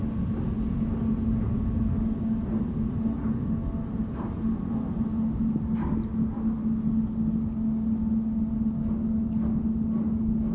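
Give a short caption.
Great Lakes bulk freighter American Century passing close by: a steady low drone from the ship's machinery, with a constant hum.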